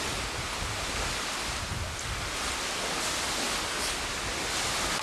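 Small wind-driven waves washing on a lakeshore, with wind rumbling on the microphone. A wood campfire crackles, giving a few faint ticks and one sharp pop near the end.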